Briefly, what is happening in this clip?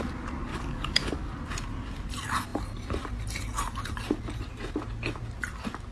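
A person biting and crunching ice cubes coated in matcha powder: irregular sharp cracks of breaking ice, in bunches, with chewing between them.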